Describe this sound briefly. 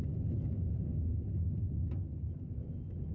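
Car driving on wet pavement, heard from inside the cabin.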